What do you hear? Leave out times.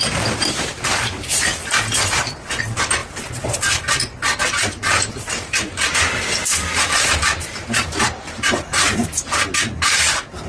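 Handwork on a marble stair installation: irregular scraping, rubbing and small clicks as stone, mortar and a tape measure are handled and dragged against the marble.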